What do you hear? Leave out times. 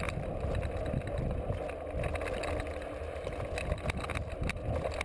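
Mountain bike ridden fast over a rough dirt trail, heard from a camera riding along: a steady rush of wind and tyre rumble, with frequent sharp rattles and knocks from the bike over bumps.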